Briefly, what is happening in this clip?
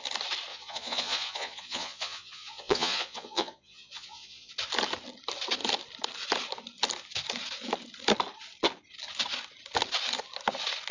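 Dry cement chunk being squeezed and crumbled by hand into loose powder.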